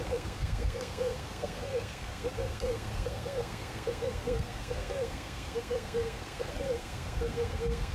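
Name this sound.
dove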